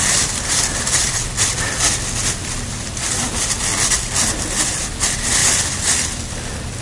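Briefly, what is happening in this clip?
A cat licking a thin plastic grocery bag.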